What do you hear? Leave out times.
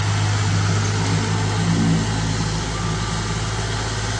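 Kubota L4018 compact tractor's diesel engine running steadily under load while its rear rotary tiller works dry field soil and stubble.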